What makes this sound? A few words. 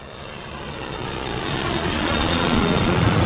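airplane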